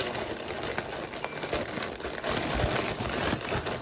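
Plastic poly mailer bag crinkling and rustling as it is handled and pulled open, with many sharp crackles along the way.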